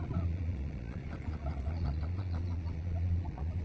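Greylag geese calling: a quick run of short, repeated honks about a second in, with a few more near the end, over a steady low background rumble.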